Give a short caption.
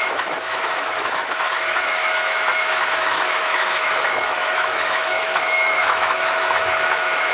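Heavy construction machinery running: a steady whine of several high tones over a hiss.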